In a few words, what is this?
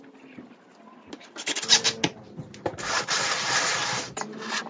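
cordless drill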